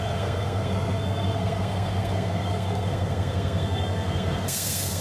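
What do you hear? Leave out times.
Several diesel-electric locomotives of a Babaranjang coal train passing slowly at close range, their engines running with a steady low throb.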